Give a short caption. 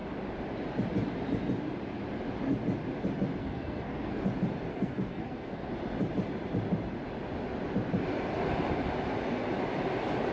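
Passenger coaches of a locomotive-hauled train passing at speed, the wheels clicking over rail joints at a regular beat.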